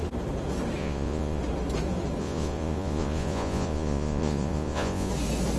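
Steady low rumble of room noise, with a few faint soft clicks from a person chewing a mouthful of burrito.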